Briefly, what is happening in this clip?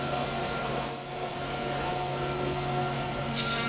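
CNC wood router's spindle running at a steady high whine while its bit cuts a curved wooden door part.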